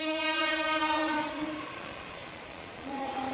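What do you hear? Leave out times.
Locomotive horn of an oncoming Indian Railways express train, sounded in about six blasts.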